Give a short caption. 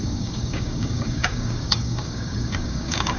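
Light metallic clicks and taps from a hand wrench turning a bolt on the thermostat housing of a 5.7-litre Hemi V8, running the bolt in. The clicks come irregularly.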